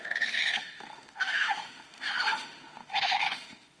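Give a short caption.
Alpacas fighting, giving shrill screaming calls in about eight bursts.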